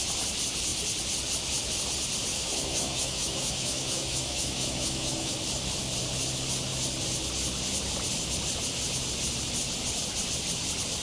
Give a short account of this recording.
Cicadas sound, Distant traffic sounds and, sound of the waves, Zoom H2n MS+ XY